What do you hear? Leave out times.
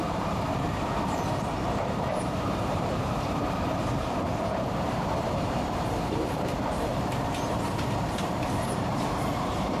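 Steady running noise of a Singapore MRT electric train heard from inside the carriage: a continuous rumble of wheels on the rails and running gear at speed.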